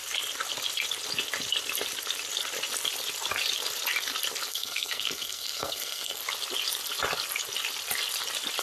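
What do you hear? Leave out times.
Whole tilapia frying in hot oil: a steady sizzle with scattered crackles and pops of spattering oil, and one louder pop late on.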